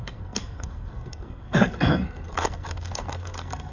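Drinking from a plastic water bottle: two loud gulps close together about halfway through, followed by light crinkling of a foil snack bag as a hand goes into it.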